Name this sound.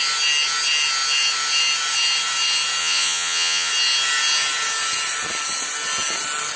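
angle grinder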